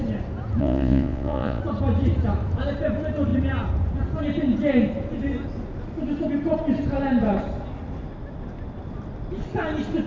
Most Teatralny, Poznan, Poland - religious guy
on a cold evening a young guy set up a PA system and vigorously shouted to the microphone about facing your sins, meeting god for the final judgement and possibility of salvation. (roland r-07)
15 March 2019, ~21:00